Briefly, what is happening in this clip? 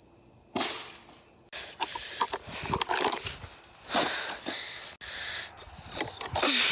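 A plastic drip coffee maker being smashed: about nine sharp cracking blows at uneven intervals.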